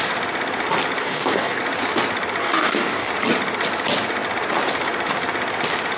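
Footsteps crunching on grit and debris over a concrete floor, at a steady walking pace of about three steps every two seconds.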